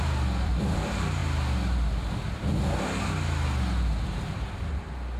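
Mercedes-Benz SL55 AMG's supercharged 5.5-litre V8, revved repeatedly while the car stands still, each rev falling back, then settling to a steady idle about four and a half seconds in.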